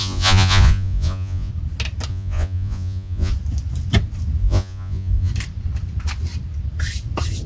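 A rough wooden plank door or board panel being pulled and handled, with its wire fastener being twisted: scattered knocks, clicks and rattles of wood and wire. A louder knock and scrape comes just under half a second in, and brushing scrapes come near the end.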